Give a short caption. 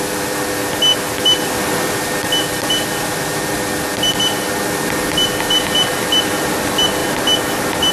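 Touchscreen control panel of a Fuluke FPM inkjet printer giving a short high beep at each button press, about twenty beeps at irregular intervals as the date digits are stepped. A few sharp clicks and a steady low hum run underneath.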